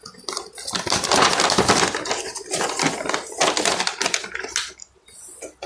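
Gift-wrapping paper on a boxed present crinkling and rustling in irregular crackly bursts as the present is handled, with one sharp click near the end.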